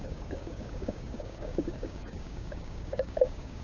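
A steel thermos being handled and opened: scattered light knocks and scrapes, with one sharper, louder clunk about three and a half seconds in.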